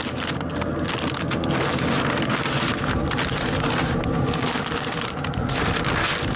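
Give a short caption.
Stiff pink butcher paper crinkling and rustling in irregular crackles as it is folded and rolled tightly around a smoked pork butt and pressed down by hand.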